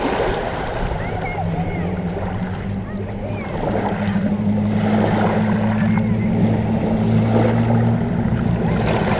Greystones Harbour, Rathdown Lower, Co. Wicklow, Ireland - The Sunken Hum Broadcast 102 - The Harbour in Greystones - 12 April 2013
A nice time watching the water coming in at the harbour greystones.
This is the 102nd broadcast of The Sunken Hum - my daily sound diary for 2013.